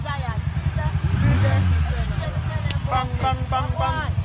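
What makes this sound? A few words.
vehicle engine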